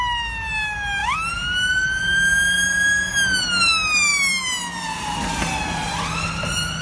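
Ambulance siren wailing as the ambulance approaches and drives past, its pitch sweeping slowly down and up in long glides, with engine and road rumble underneath. Its pitch is shifted by the Doppler effect as the vehicle comes toward the listener and then moves away.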